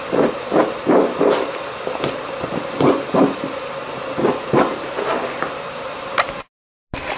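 A hand scraper scraping and peeling scribed closed-cell foam away from the back of a vinyl headliner piece: a series of short, irregular scrapes and rubs over a faint steady hum. The sound cuts out about six and a half seconds in, followed by a few sharp clicks.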